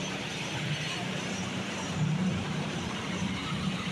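Asphalt paver's diesel engine running steadily close by, a constant low hum with no change in pace.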